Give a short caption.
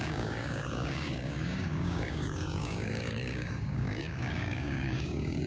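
Motocross dirt bike engines running hard at racing revs, a loud continuous drone whose pitch wavers up and down as the riders work the throttle.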